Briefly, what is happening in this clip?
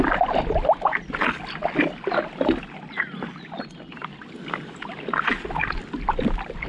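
Water splashing and lapping around a floating foam-raft hide in small irregular splashes as it is pushed along by kicking swim fins.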